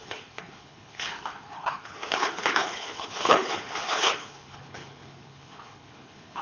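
Packaging crinkling and rustling in the hands in irregular bursts as an item is unwrapped, with one more short rustle near the end.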